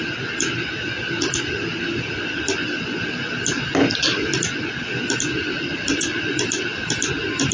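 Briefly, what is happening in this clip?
Computer mouse clicking at irregular intervals, several clicks coming in quick pairs like double-clicks.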